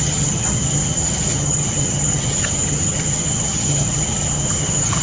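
Crickets chirping in a steady, faint chorus, with one faint click about two and a half seconds in.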